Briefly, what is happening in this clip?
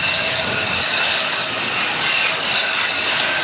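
Freight wagons loaded with eucalyptus logs rolling past close by: a steady rumble of steel wheels on the rails, with a high, steady squeal from the wheels.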